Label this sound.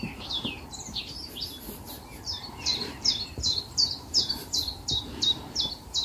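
songbird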